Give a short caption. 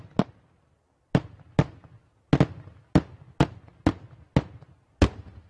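Daytime aerial fireworks bursting overhead.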